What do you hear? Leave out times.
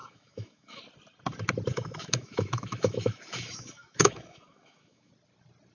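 Plastic water bottle being handled on a desk: scattered clicks.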